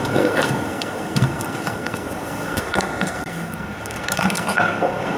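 Scattered small clicks and taps from hands handling a graphics card's plastic and metal parts as its fan cables are plugged in and the card is turned over. There is a sharper click about three seconds in, and a quick cluster of clicks near the end, the loudest of them about a second before the end.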